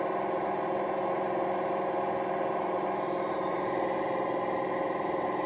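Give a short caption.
Handmade RC Hino dump truck running in first gear: a steady whir from its drive motor and gearbox mixed with its sound unit's simulated truck engine.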